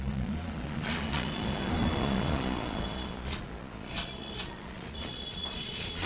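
Hair-cutting scissors snipping through short thick hair, several separate sharp snips, over a steady low rumble.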